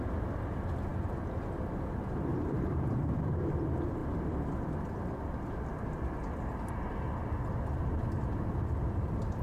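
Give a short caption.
Continuous noise of a sleep-aid white-noise track, deep and muffled rather than hissy.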